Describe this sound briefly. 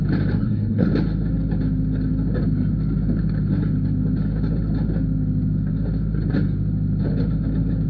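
Case backhoe loader's diesel engine running steadily, heard from the operator's seat while the backhoe digs a trench.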